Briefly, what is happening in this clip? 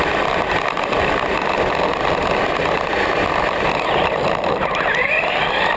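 Radio-controlled car's motor whining as it drives along the asphalt, over a steady hiss of wheel and road noise; the whine rises in pitch a few times as the car speeds up.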